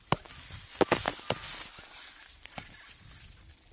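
A mountain bike jolting over an overgrown grassy track: sharp knocks and rattles, bunched about a second in, over a rushing swish of tall grass brushing past.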